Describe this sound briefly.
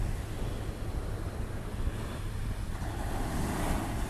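Ocean surf: small waves breaking and washing up a sandy beach, the wash swelling a couple of times, with wind rumbling on the microphone.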